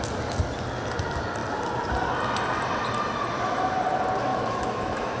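Table tennis balls clicking off paddles and tables, many short sharp ticks at irregular moments from several rallies at once, over the steady murmur of a crowd in a large gym hall.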